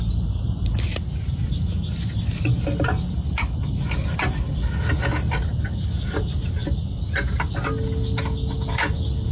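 Scattered small metallic clicks and taps at an uneven pace as a horn's mounting bracket and bolt are fitted by hand to a golf cart's steel frame.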